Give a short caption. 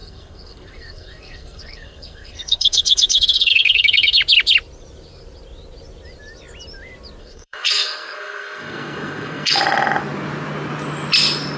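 Birds chirping.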